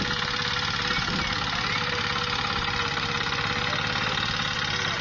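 A red mini power tiller's engine running steadily with a fast, even chugging, while its tines work through dry soil.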